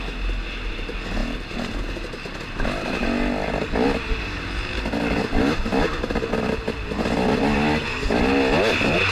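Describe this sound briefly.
KTM 250 XC-W two-stroke dirt bike engine running at low speed.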